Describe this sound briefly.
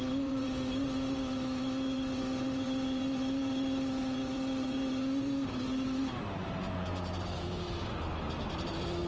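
Yamaha Banshee's two-stroke parallel-twin engine running at high revs under way.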